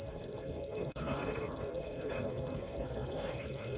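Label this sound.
hiss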